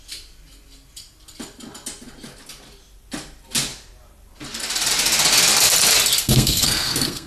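Hot Wheels die-cast toy cars rattling down a plastic track, the noise building over about two seconds to a sharp clack about six seconds in, then dying away. Scattered light clicks come before it.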